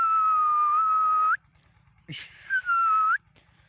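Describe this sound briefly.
A person whistling a string of about ten short notes with gaps between them.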